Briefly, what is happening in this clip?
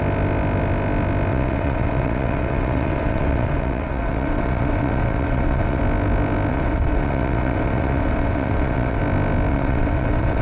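A steady hum of several held tones.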